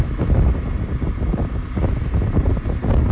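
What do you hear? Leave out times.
Wind rushing over the microphone of a motorcycle riding a gravel road at speed, with the engine running steadily underneath.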